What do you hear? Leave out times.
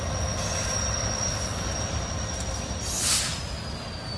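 Diesel locomotive engine running with a steady low rumble.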